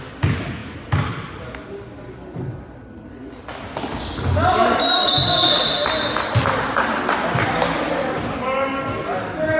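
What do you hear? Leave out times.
A basketball bounced several times on a hardwood gym floor.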